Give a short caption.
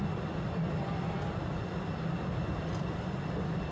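Open-carriage electric tourist cave train running along its track: a steady low rumble of wheels and carriages.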